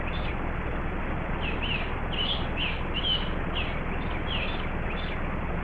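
Birds chirping, a dozen or so short high calls, most of them between about two and five seconds in, over a steady hiss.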